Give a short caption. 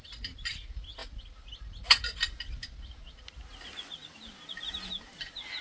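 Chickens clucking faintly, with scattered sharp clicks and taps that are the loudest sounds.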